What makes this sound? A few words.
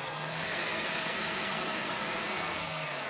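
lathe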